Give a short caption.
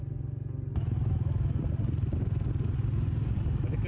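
Steady drone of a motor vehicle travelling along a road, engine and road noise.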